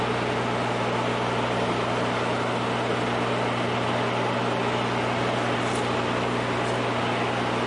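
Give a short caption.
Steady mechanical drone: a low engine-like hum with a wide hiss above it, unchanging throughout.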